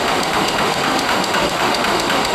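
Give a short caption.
Reel-to-pack business-forms printing press running: a steady machine noise with a rapid, even clatter of clicks.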